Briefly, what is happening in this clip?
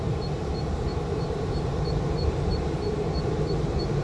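Boeing 787-8 airliner's jet engines at idle as it taxis slowly into its stand: a steady low rumble, slowly growing louder.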